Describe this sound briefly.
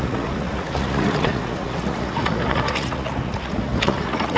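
Wind buffeting the microphone on open water, with scattered ticks and splashes as a lobster hoop net is hauled up hand over hand beside a kayak.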